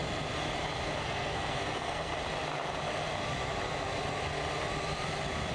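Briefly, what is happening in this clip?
Multirotor drone's electric motors and propellers whining steadily, the pitch wavering up and down as the throttle changes in flight.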